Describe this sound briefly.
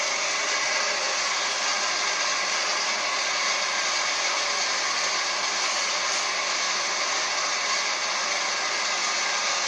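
Small peanut-oil refinery plant running, giving a loud, steady rushing whir.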